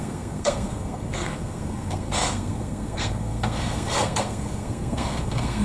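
Laptop keyboard keys being typed: a handful of scattered, separate key clicks while a terminal command is entered, over faint room tone.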